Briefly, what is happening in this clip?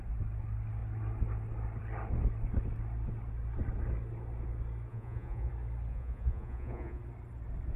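Curtiss-Wright P-40 Kittyhawk's piston engine and propeller making a low, steady drone as the fighter flies by overhead.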